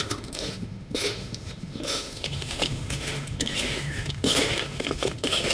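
Metal spoon stirring fried crabs in a wok: irregular scraping and clinking of metal on metal.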